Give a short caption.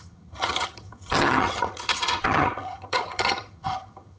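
Small plastic miniature toy pieces clicking and clattering as they are set down on a wooden tabletop and fitted together, in scattered bursts.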